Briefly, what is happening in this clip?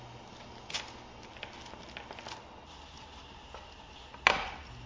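Three sharp knocks of a utensil against a rectangular omelette pan.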